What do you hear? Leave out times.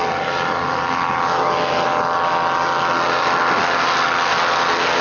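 Christy 463 PC hovercraft running across the water: its thrust and lift engines and caged thrust propeller make a steady loud drone, with the pitch shifting now and then.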